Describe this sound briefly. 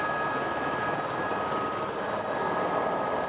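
Helicopter turbine engine and rotor running steadily, heard from inside the cabin.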